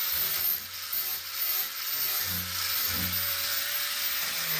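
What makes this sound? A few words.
angle grinder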